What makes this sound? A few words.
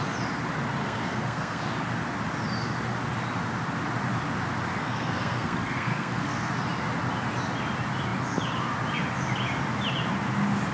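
bird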